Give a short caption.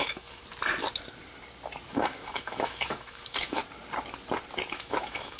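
A person biting and chewing straw-fire-grilled octopus (nakji horong-i) that is wound on a wooden chopstick, with close wet mouth sounds at irregular intervals.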